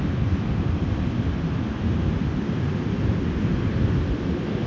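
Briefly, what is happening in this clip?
Wind buffeting the microphone over a steady rush of wind and surf on an open beach.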